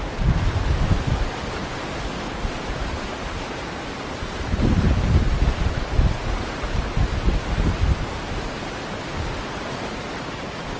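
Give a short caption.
White-water river rapids rushing steadily.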